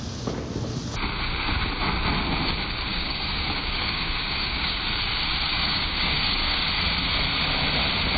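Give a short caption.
A firework fuse sputtering quietly.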